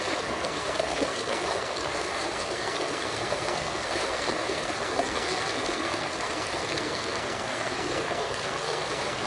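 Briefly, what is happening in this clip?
Steady rushing of river current flowing around a wading angler, an even hiss of moving water with no distinct events.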